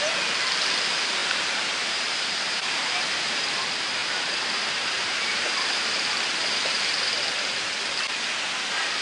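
Steady outdoor background hiss, even and unchanging, with a faint high-pitched whine running through it.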